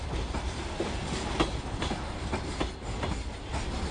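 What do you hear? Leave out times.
Freight train of open-top gondola wagons rolling past close by: a steady rumble of wheels on rail with frequent knocks and clatter as the wheels cross rail joints.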